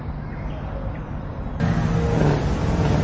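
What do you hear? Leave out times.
Road traffic noise: a steady hum of passing vehicles, with an engine note that wavers up and down in the first and last stretches.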